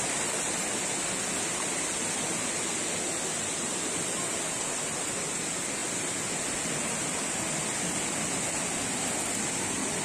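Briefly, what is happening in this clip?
A shallow rocky stream rushing and splashing over small cascades: a steady, even wash of water, with a steady high hiss above it.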